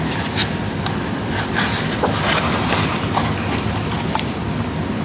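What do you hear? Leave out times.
Paper pages of a softcover photobook being leafed through and handled by hand: faint rustles and small paper ticks.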